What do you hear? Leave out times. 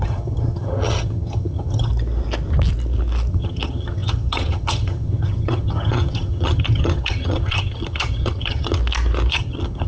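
Close-miked chewing of mouthfuls of biryani rice eaten by hand.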